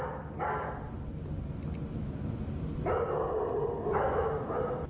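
A dog barking with drawn-out calls: two short ones in the first second, then two longer ones about three seconds in, seeking attention.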